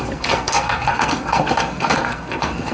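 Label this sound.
faucet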